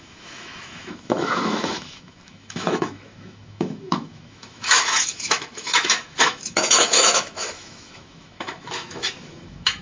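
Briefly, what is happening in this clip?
Metal spoons and steel plates clinking as they are picked up and set down.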